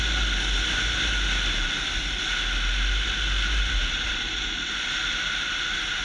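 Steady in-flight noise of a powered paraglider on the pilot's camera: a constant rush with a low rumble, easing slightly near the end.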